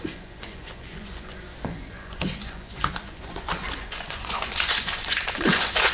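Foil wrapper of a Panini Prizm football cello pack crinkling as gloved hands handle it and open it. The crackling is faint and sparse at first, then thickens from about halfway.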